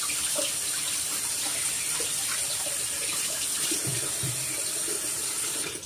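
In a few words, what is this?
water tap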